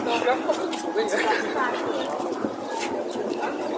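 Indistinct voices of people talking nearby, not close to the microphone, with a few light clicks.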